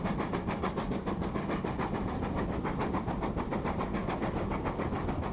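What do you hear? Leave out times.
Steam locomotive running along the line, heard from a camera on its boiler: a loud, steady rush of running noise and wind on the microphone.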